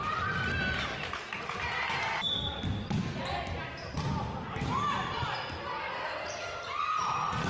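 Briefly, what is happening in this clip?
Indoor volleyball play in a gymnasium: repeated sharp smacks of the ball being passed, hit and bouncing on the hardwood floor, mixed with players' indistinct calls and shouts, echoing in the large hall.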